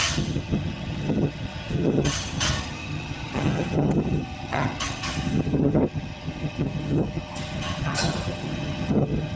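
Irregular knocks and rustles, roughly one a second, as a liner is handled and fitted into a steriliser's metal waste drawer, over a steady machinery hum.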